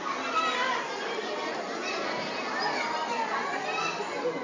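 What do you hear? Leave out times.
A group of young children talking and calling out over one another.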